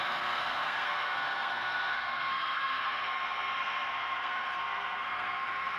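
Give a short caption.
HO scale model train, a Union Pacific diesel locomotive hauling covered hoppers, running past: a steady mechanical hum made of a few held tones, thin and high with little bass.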